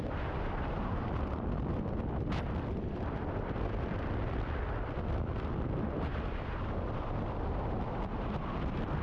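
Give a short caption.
Freefall wind rushing and buffeting hard over a skydiver's camera microphone, a loud, steady roar.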